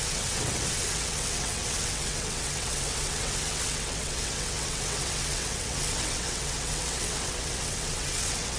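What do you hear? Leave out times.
Industrial optical polymer sorter running on washed PET flakes.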